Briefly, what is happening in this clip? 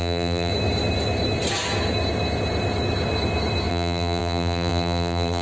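WDG4 (EMD GT46MAC) diesel locomotive passing close by under power: its 16-cylinder two-stroke EMD 710 engine gives a deep, fast-pulsing rumble over a steady high whine.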